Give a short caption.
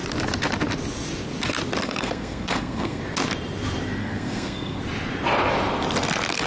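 Shiny foil and plastic surprise-bag packets crinkling as they are handled.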